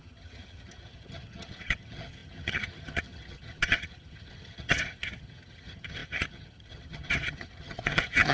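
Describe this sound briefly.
Footsteps crunching and scraping on wet, slushy paving close to the microphone, irregular and coming in clusters, over a steady low outdoor background.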